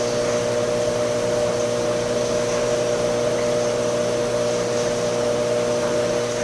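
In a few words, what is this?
aquarium pump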